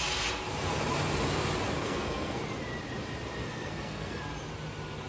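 Classic Chevy pickup's engine starting and settling into a fast idle, with a thin whine that falls slowly in pitch as the revs come down.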